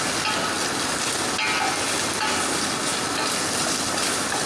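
Sliced red onion sizzling in oil in a stainless steel saucepan, stirred with a wooden spatula, with a few light knocks of the spatula against the pan.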